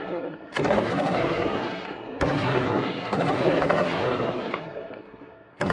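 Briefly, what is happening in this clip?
FN Minimi 5.56 mm light machine guns firing long bursts of automatic fire, with a few brief pauses between bursts.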